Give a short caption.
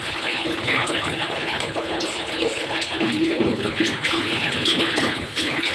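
Battered cauliflower fritters deep-frying in hot oil in an aluminium kadai: a steady bubbling sizzle with many small crackles.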